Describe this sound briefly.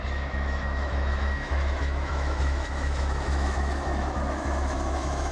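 Airbus A320-family airliner on final approach passing low overhead.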